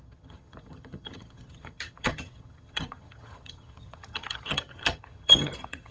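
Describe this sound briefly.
Keys jangling and light metal clicks as a cargo trailer's door lock and latch are worked.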